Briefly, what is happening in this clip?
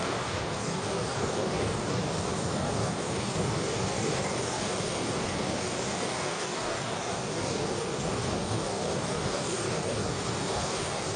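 Storm surf on Lake Superior: big waves breaking and churning white against a rocky shore, a steady, unbroken rush of water with gale-force wind on the microphone.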